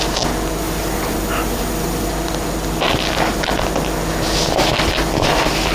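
A kitten pawing and wriggling under a cloth: scattered soft rustles and scratches of fabric, bunched near the start, about three seconds in and again around five seconds in.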